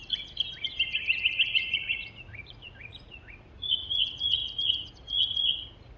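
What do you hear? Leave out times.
Songbirds singing in a spring chorus. Several birds overlap.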